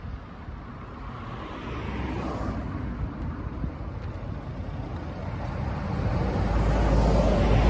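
Road traffic passing, a tyre-and-engine rush that swells about two seconds in and again louder near the end, with wind buffeting the microphone.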